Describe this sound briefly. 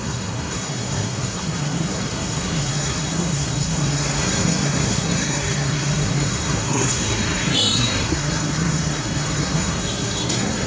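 Steady background rumble of road traffic.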